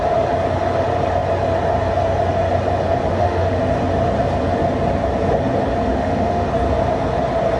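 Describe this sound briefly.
TCDD DE 24000 diesel-electric locomotive working steadily with its train under way: a continuous engine drone with a steady mid-pitched tone, over the rumble of the train on the rails.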